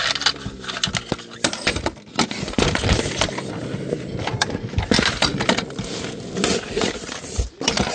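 Handling noise from a phone being moved about: rustling and crackling with scattered clicks and knocks.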